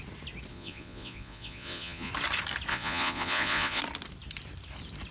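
Snail shells clicking and rustling against a wire grill over charcoal as they are set down, with a few sharp clicks in the middle. A bird gives a quick run of short falling chirps near the start.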